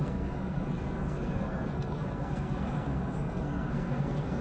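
Modern tram rolling at about 15 km/h, heard from inside the front of the car: a steady low rumble with a faint steady tone above it and a few light clicks.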